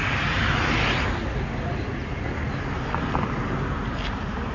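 Steady outdoor background noise, with a hiss that swells and fades in the first second and a half and a few faint clicks about three seconds in.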